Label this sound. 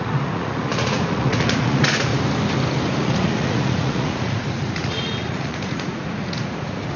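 traffic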